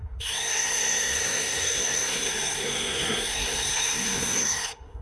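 Power drill drilling a pre-drilled screw hole through a corrugated steel roofing panel. Its motor runs with a steady high whine for about four and a half seconds, dips briefly about three seconds in, then stops.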